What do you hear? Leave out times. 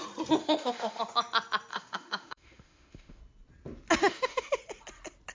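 Laughter in quick repeated pulses, heard in two stretches.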